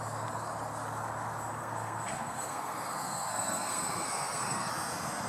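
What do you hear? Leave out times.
A radio-controlled model airplane flying overhead.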